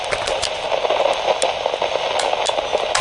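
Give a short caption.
Light radio static from a vintage portable radio.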